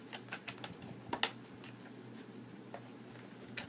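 Scattered small clicks and taps from handling a Blu-ray steelbook case and its disc, loudest about one and a half seconds in, with another near the end.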